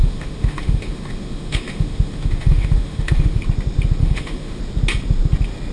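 Mountain bike rolling over a rough dirt trail, picked up by a camera on the handlebars: a steady run of low knocks and rumble from the bumps, with a few sharp clicks and rattles from the bike.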